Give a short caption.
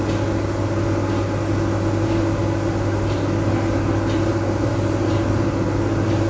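Steady low hum with an even hiss under it, as of a small electric motor running. There are no distinct knocks or other events.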